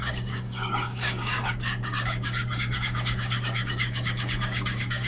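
Wire whisk beating gravy in a skillet, a fast, even scraping of about eight to ten strokes a second against the pan, as a spoonful of seasoning is mixed in and the gravy thickens. A steady low hum runs underneath.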